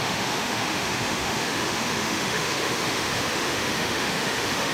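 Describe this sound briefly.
Waterfall cascades rushing, a loud steady wash of water noise.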